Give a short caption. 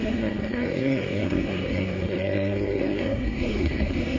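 Yamaha DT175 single-cylinder two-stroke motorcycle engine under way, its note climbing through each gear and dropping back at the gear changes several times, with wind rushing over the microphone.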